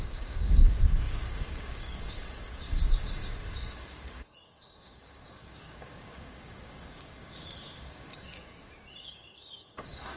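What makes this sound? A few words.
knife chopping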